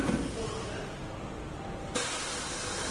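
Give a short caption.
Small pneumatic punch press cycling.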